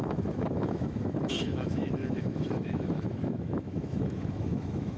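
Wind buffeting the microphone over the road and engine noise of a moving car, a dense, steady rumble.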